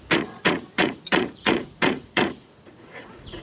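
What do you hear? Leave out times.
Hammer striking nails into the wooden frame of a transitional beehive.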